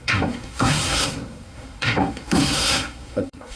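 Metal hand plane pushed along a wooden drawer side, a few scraping strokes each about half a second long as it takes off thin shavings. This is the drawer being planed down a shaving at a time toward a piston fit.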